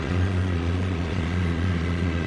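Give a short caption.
Tractor engine running steadily under load while ploughing, heard from inside the cab.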